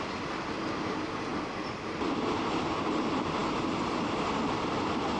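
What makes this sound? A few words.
train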